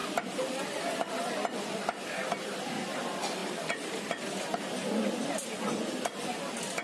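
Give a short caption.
Cleaver chopping raw chicken on a wooden log chopping block.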